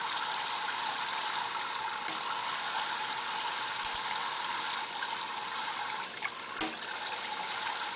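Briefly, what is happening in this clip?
Kitchen faucet spray running steadily, splashing into a stainless steel sink and over a parrot standing in the stream.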